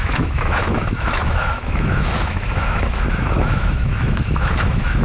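Mountain bike descending a rough trail at speed: wind buffeting the microphone over a low rumble of tyres on dirt and rock, with frequent sharp rattles and knocks from the bike.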